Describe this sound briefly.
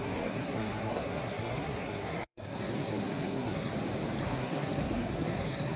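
Swollen, fast-flowing floodwater rushing steadily around a stranded truck.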